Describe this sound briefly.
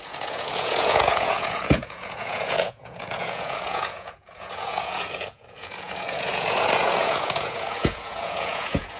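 Toy remote-control car's small electric drive motor and gears whirring as it is driven forward and back across a stone floor.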